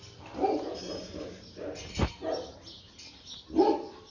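A dog barking in short calls, about five times, with a single sharp knock about one and a half seconds in.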